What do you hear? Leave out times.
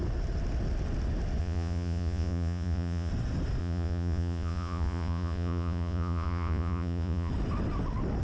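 Wind buffeting the microphone of a bike-mounted action camera as the road bike rolls along at speed: a loud, steady, deep rumble with a hiss above it.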